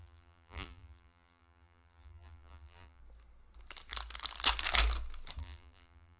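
A hockey trading card pack's foil wrapper torn open by hand: a crinkly ripping burst, loudest about four and a half seconds in. A short light card tap about half a second in.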